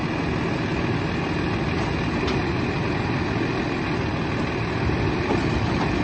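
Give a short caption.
Diesel engine of a Kenworth garbage truck with a Curbtender automated side-loader body, running steadily.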